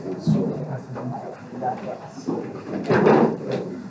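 Indistinct talk of several people in a classroom, loudest about three seconds in, with a few knocks and clatter like drawers, desks or bags being handled.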